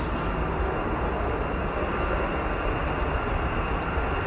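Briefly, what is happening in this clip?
F-35B's Pratt & Whitney F135 jet engine and Rolls-Royce LiftFan on a ground run, a steady jet whine whose high tones slowly rise in pitch as it grows a little louder.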